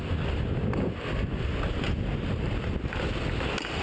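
Wind rushing over a helmet-mounted GoPro's microphone as the wearer skates hard up the ice, a steady rumble and hiss with a single sharp click near the end.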